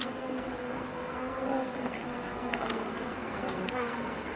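A flying insect buzzing: a steady, slightly wavering drone, with a few faint ticks over it.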